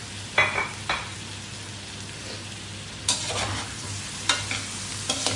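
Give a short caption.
Food frying in a hot metal wok with a steady sizzle as sliced mushrooms go in among frying pork, garlic and onion.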